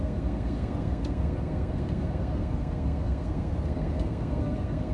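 Cabin noise of a 2011 New Flyer C40LF CNG transit bus under way: its Cummins Westport ISL G natural-gas engine and road noise make a steady low rumble with a faint steady whine, and a few light ticks from the cabin.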